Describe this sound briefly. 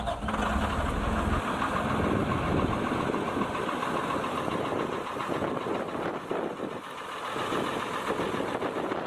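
2003 Johnston street sweeper running with its sweeping gear engaged, a steady loud engine-and-machinery drone while the gutter broom turns against the ground.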